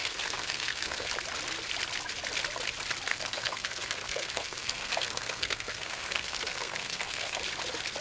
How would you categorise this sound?
Sound effects > Natural elements and explosions